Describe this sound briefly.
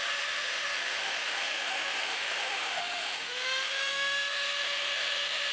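Electric angle grinder grinding a flat steel bar.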